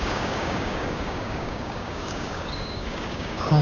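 Sea waves washing and wind blowing over an open microphone: a steady hiss with no clear breaks, with a few faint high chirps. A man's singing voice comes in near the end.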